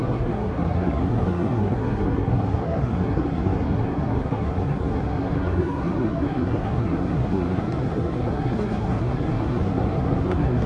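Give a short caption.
Steady low engine drone from a passing container ship, with several held hum tones over a rumble.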